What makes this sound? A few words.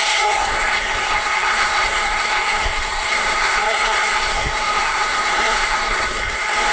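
drill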